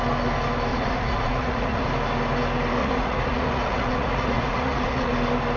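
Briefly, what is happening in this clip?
Landini 65 Blizzard tractor's diesel engine running steadily under load in the field, heard from inside the cab, with light rattling.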